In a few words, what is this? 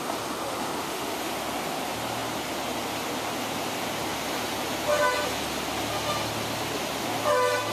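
river rapids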